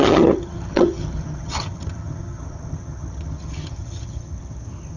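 Unboxing handling noise: a brief rustling scrape of the cardboard box and packaging, then a single sharp click about a second in as a hard part is set down or knocked.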